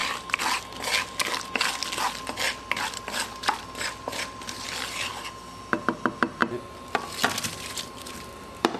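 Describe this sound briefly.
Stir-frying in a nonstick wok: a utensil clatters and scrapes against the pan as chilies, sauce and battered fried pork are tossed together.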